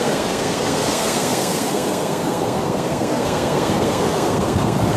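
Sea surf on a beach: a steady rush of waves, with wind buffeting the microphone.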